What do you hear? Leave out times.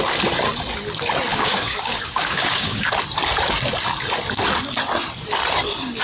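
Two American Staffordshire terriers swimming and paddling, water splashing and sloshing around them in irregular bursts as they tug at a floating log.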